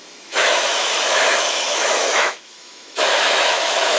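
Double-action airbrush spraying in two bursts of hiss. The first starts about half a second in and lasts some two seconds; the second starts about three seconds in.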